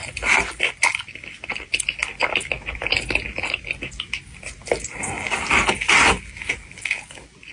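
Close-miked eating sounds of biting into and chewing a soft flour-tortilla burrito: irregular mouth clicks and smacks, louder near the start and about five and a half seconds in.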